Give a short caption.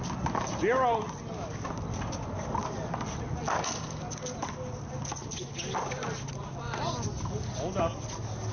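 Overlapping voices of players and spectators calling out and chattering, with occasional sharp knocks of a ball struck by a solid paddle during a rally.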